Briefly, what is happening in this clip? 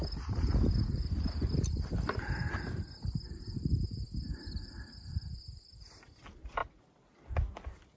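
Insects trilling in a steady, pulsing high tone over an uneven low rumble with soft knocks on the microphone.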